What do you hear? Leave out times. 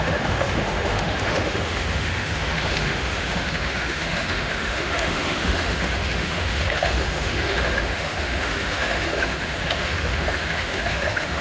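Shallow stream water running steadily over stones, with a few faint ticks now and then.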